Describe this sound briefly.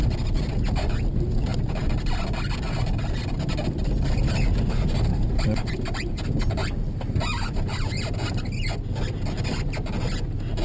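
Vehicle driving slowly on a gravel and dirt road, heard inside the cabin.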